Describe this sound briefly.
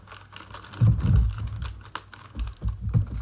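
Foil card-pack wrappers and cards being handled on a cloth-covered table: light crinkling and quick clicky ticks.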